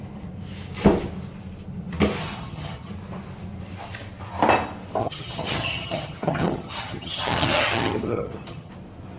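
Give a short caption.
Vinyl plank flooring being pressed into its butt joint by hand.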